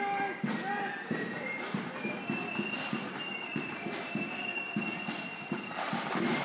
College Gardens, Belfast, UK - Orange Day-Exit Strategies Summer 2021
Extended recording of the Orange Day marching bands on Lisburn Road. There are groups of people, either alone, coupled, or with their families attending the different bands marching through. On the side, some children play their own drum kits to mimic the marching bands. The road is closed off to allow safe viewing and attendance of the marches. There are instances of whistles to direct or instruct a specific marching band. It is an interesting sequence that seems never-ending since there “seems” to be an endless number of marching bands for that specific hour that they are marching through the closed road.